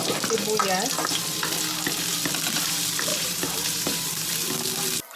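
Sliced red onions hitting hot oil with garlic in a wok and sizzling, stirred with a wooden spatula that scrapes and clicks against the metal; a sharp knock as the onions are knocked in from the bowl. The sizzling cuts off suddenly near the end.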